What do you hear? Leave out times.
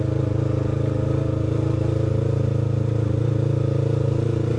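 Sport motorcycle engine running at a steady low cruising speed.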